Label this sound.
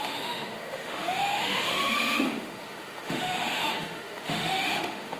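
toy car motor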